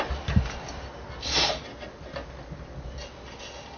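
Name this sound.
metal handling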